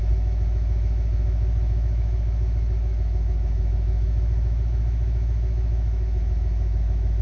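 BMW N63 4.4-litre twin-turbo V8 idling through a Megan Supremo dual 4-inch catback exhaust on stock cats, with the engine still cold from its start. The idle is a steady, deep rumble at the tailpipes that holds the same pitch and level throughout.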